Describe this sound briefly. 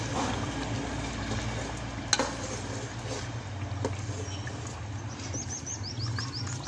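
Chicken curry bubbling and sizzling in an aluminium pot over a wood fire, with scattered knocks and scrapes of a wooden spoon against the pot as it is stirred.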